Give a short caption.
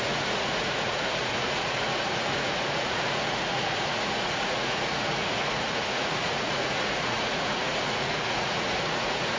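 Steady industrial machine noise from bakery dough-handling equipment, with a thin high whine from the dough-bowl lift-tipper's drive.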